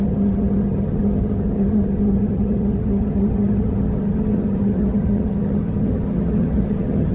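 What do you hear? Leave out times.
Tuned VW Golf GTI Clubsport's hybrid-turbo 2.0-litre four-cylinder engine under sustained load, its steady drone climbing slowly in pitch as the car gathers speed.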